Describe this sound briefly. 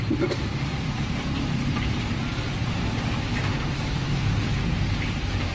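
Steady low rumble of kitchen background noise.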